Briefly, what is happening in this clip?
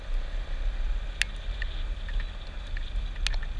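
Yamaha XMAX 300 scooter riding on a wet road: a low rumble of wind on the microphone, with tyre and engine noise.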